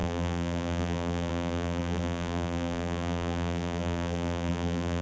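Steady rushing of fast white water on a river, with a waterfall.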